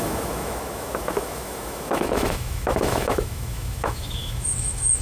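Footsteps: a few separate, unevenly spaced steps from about two seconds in. Faint high bird chirps come in near the end.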